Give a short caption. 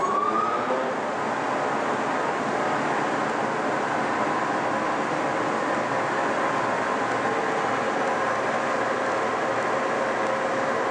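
LeBlond 31 x 108 engine lathe running under power.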